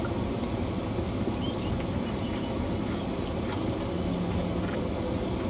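Steady outdoor background noise: a low rumble with faint, steady high tones and a few faint ticks, and no distinct hoofbeats.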